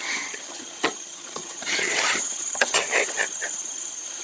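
Rustling and scattered light clicks of clothing and gear being handled close to the microphone, over a steady high-pitched insect drone.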